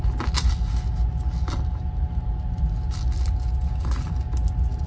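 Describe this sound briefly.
Light scattered clicks and rustles of a tangled silver-tone two-strand chain necklace with small hammered metal discs, handled by fingers as it is being untangled. Under them runs a faint steady hum.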